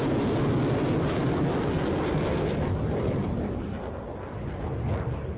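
Twin General Electric F414 turbofans of an F/A-18F Super Hornet in a display manoeuvre: a loud, steady jet rush that loses its hiss and fades from about three seconds in.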